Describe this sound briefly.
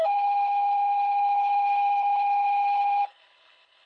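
Two-tone sequential fire pager alert tones coming through a Baofeng BF-F8HP Pro handheld radio's speaker.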